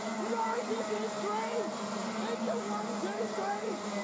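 A pack of Rotax Max 125 karts' single-cylinder two-stroke engines buzzing together, many overlapping engine notes dipping and climbing again in pitch as the revs drop and pick up through a corner.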